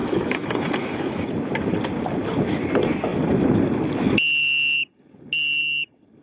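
Steady wind noise on the microphone, then two short horn blasts, each about half a second long, in the last two seconds: the race start signal.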